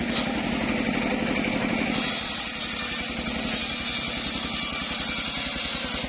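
Homemade engine-driven circular saw bench running, its engine pulsing steadily underneath. About two seconds in, the blade bites into a mahogany log and the cutting noise runs for about four seconds, dropping away just before the end as the cut stops.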